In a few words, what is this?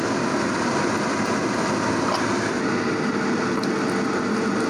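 steady noise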